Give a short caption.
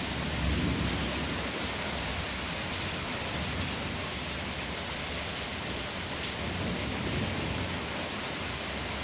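Steady rain hissing, with several low, rolling rumbles of thunder swelling up and fading.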